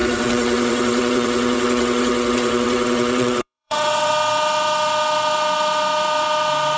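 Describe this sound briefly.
CNC lathe running: a steady machine whine from the spindle while a tool faces and turns a rusty steel bar.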